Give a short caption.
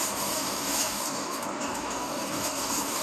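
Stiff tire brush scrubbing a tire's rubber sidewall and rim edge in repeated strokes, over a steady hiss. The brush is working in an acidic tire cleaner to strip old silicone dressing off the rubber.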